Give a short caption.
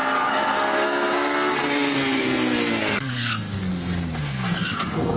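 Rally car engines at full throttle on a tarmac stage, the pitch falling as the car brakes for a corner and climbing again through the gears.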